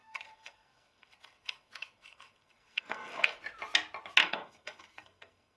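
Deer antlers knocking and clattering against one another and the concrete floor as they are picked up and sorted by hand: a scatter of hard knocks, busiest about two and a half to four and a half seconds in.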